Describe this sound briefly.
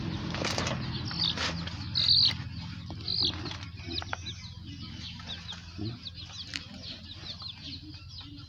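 Chickens clucking and chicks peeping.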